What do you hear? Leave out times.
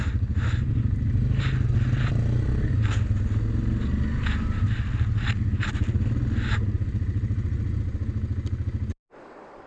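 Yamaha 700 ATV engines running at low speed, a steady low hum.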